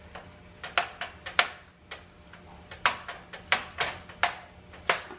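A sharp knife stabbing all the way through thick pork ribs and tapping the metal baking sheet beneath. About ten sharp clicks come at an uneven pace, starting about half a second in.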